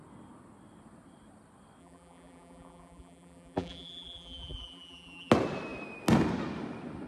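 Fireworks display: after a lull, a sharp crack about four seconds in sets off a high whistle that slides slowly down in pitch for about two and a half seconds, then two loud bangs less than a second apart, each trailing off in a rumble.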